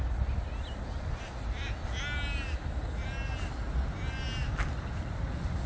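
A crow cawing: three drawn-out harsh caws about a second apart, with a fainter one just before. A steady low rumble runs underneath.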